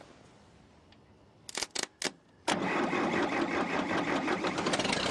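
Tractor engine cold-started after four weeks sitting, helped by a squirt of starting fluid. A few short knocks as it is cranked, then about two and a half seconds in it catches all at once and runs steadily.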